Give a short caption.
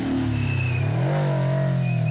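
Subaru WRX STI rally car's turbocharged flat-four engine revving hard and shifting gear as it drives a special stage.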